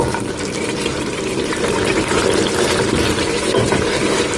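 Mutton korma simmering and sizzling in an open pressure cooker, a steady quiet bubbling, with a couple of light spatula knocks against the pot.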